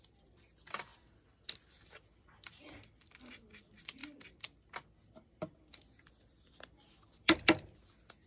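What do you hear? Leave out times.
Crafting handling sounds on a wooden work table: torn paper pieces and small bottles being picked up and set down, giving scattered light taps and paper rustles.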